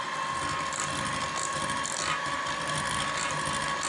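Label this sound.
hand mixer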